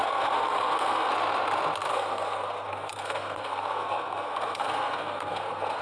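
Badminton rally: rackets strike the shuttlecock with sharp cracks, roughly one every half second to a second, over a steady murmur of the hall's crowd that slowly fades.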